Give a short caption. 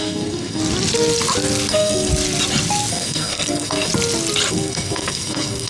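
Strips of meat sizzling in hot oil in a pan as they are stirred with a metal spoon. Irregular sharp clicks and scrapes of the spoon against the pan ride over the steady sizzle.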